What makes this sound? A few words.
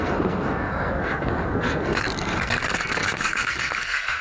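RC airplane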